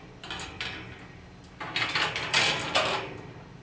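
Galvanised steel field gate rattling and clanking as it is handled and swung: a short spell about half a second in and a longer, louder one around two to three seconds in.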